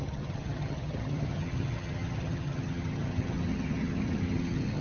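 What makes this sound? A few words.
engine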